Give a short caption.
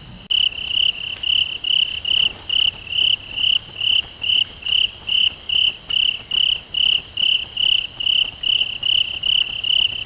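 Insect chorus of crickets: a steady high trill throughout.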